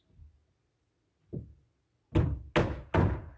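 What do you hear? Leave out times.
Hammer blows on wooden gable framing.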